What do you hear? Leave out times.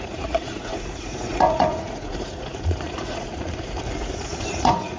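Metal spoon clinking against an aluminium cooking pot, which rings briefly with each strike.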